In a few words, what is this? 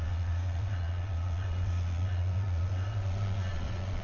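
diesel locomotive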